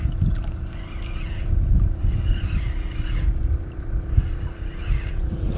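Boat's outboard motor running steadily, a constant low drone, with uneven wind rumble on the microphone.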